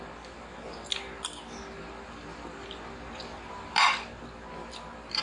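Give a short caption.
Metal spoon and fork clinking and scraping against a ceramic plate while eating: about a dozen sharp, irregular clinks with a short ring, over a faint steady room hum.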